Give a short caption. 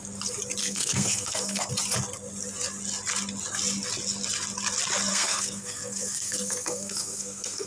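Rustling and scratching of shredded paper and wood-shaving bedding in a cardboard box as a hand digs through it to lift out parakeet chicks.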